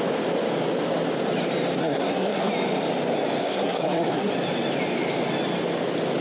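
Steady outdoor background noise, a constant rushing hiss over a faint low hum, with a few faint high calls that fall in pitch.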